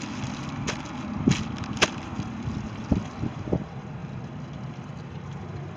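Mercury 90 HP outboard running steadily after a carburettor rebuild, with a few sharp clicks and knocks from handling in the first half.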